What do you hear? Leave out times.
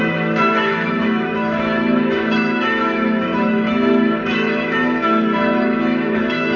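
Full peal of four swinging church bells ringing together, their strokes overlapping continuously, each note ringing on under the next.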